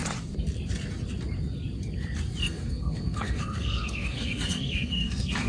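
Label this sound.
rustling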